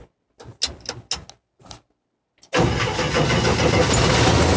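A few faint clicks from the ignition key, then about three seconds in the 1962 International Scout's four-cylinder engine starts abruptly and keeps running steadily. It is a cold start on full choke.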